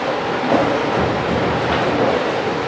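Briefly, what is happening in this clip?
Steady background hiss of a room, with faint shuffling and rustling as people step into place and handle folders.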